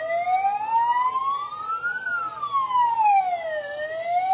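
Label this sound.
siren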